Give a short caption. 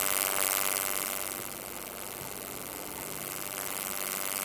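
Steady electric buzzing hum, swelling and easing off in level a few times.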